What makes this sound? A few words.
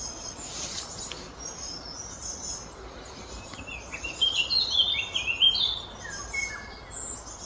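bird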